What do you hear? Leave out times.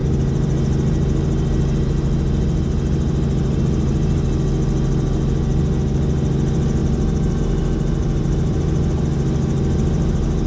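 Helicopter in flight, heard from inside the cabin: a steady, loud drone of rotor and engine with several steady tones, unchanging throughout.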